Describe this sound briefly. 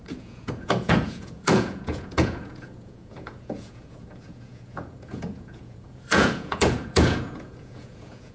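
Frigidaire refrigerator's lower grille being pressed and snapped into place along the base: a series of knocks and clicks.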